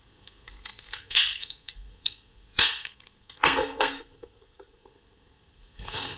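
Several sharp plastic clicks, the loudest about three seconds in, from a spring-loaded finger-prick lancing device and blood glucose meter being handled for a fingertip blood test; a short rustle near the end.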